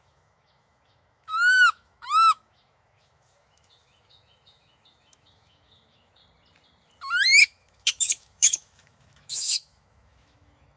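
Baby macaque calling: two short arched coos about one and a half seconds in, then a rising coo near the middle followed by a quick run of shorter, harsher cries.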